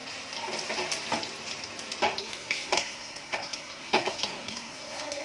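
Cumin seeds and dried red chillies sizzling in hot ghee, a steady hiss broken by frequent sharp pops and crackles as the seeds splutter: the tempering (tadka) for a curry.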